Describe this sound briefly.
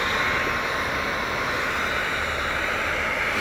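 Handheld Wagner heat gun running steadily, a constant rush of blown air with a faint steady whine, as it heat-shrinks window tint film onto a car's rear glass.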